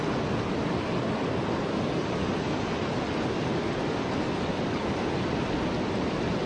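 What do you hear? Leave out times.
Fast, shallow river riffle rushing over rocks: a steady, unbroken rush of whitewater.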